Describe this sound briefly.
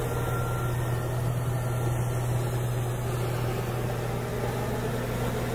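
Heavy truck-type rotary snow blower running steadily under load, a constant low engine drone with a few fixed higher tones.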